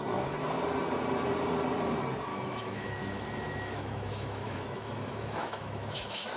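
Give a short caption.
Diesel engine of a Kenworth C500 bed truck running under load at low speed, its pitch rising and falling several times as the throttle is worked.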